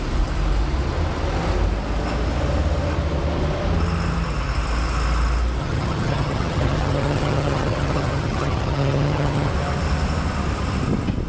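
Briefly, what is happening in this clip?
Bus diesel engine running as the bus is driven through traffic, heard from the driver's seat.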